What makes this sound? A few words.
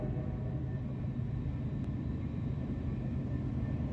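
train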